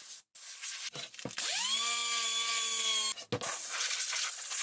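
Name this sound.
rotary tool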